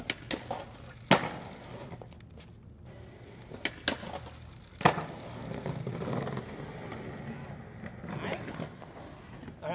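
Skateboard on concrete: several sharp wooden clacks of the board hitting the ground, the loudest about one and a half seconds in and another about five seconds in, then the wheels rolling steadily over the paving.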